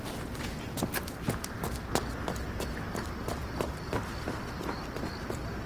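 Footsteps walking away, a few steps a second, growing fainter toward the end, over faint night insects.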